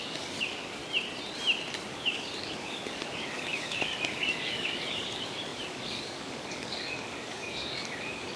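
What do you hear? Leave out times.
Songbirds singing in woodland: long runs of rapid, high chirping notes.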